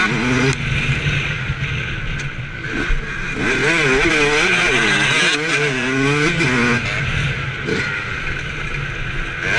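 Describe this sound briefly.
Motocross bike engine on the move, revving up and falling back again and again through corners and straights, with wind noise on the bike-mounted microphone.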